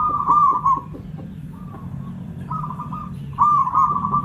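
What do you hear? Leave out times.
Zebra dove (local Javanese perkutut) cooing.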